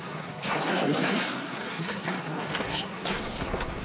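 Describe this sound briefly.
Water splashing and sloshing in irregular bursts as a hooked salmon or steelhead thrashes near the surface of shallow creek water.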